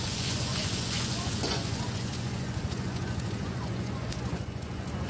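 Chopped garlic sizzling in hot oil in a wok over a steady gas-burner roar, stirred with a metal ladle that scrapes against the pan twice.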